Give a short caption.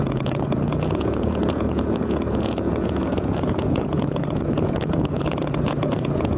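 Small vehicle engine running at low trail speed under load.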